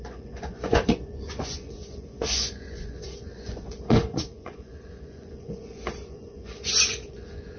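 Scattered kitchen clatter from cupboards and items being handled: a few knocks and clicks, the loudest about four seconds in, and a short rustle about six and a half seconds in.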